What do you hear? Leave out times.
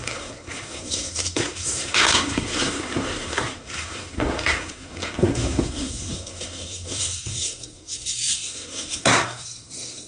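Blocks of plain and dyed gym chalk crushed and crumbled by bare hands.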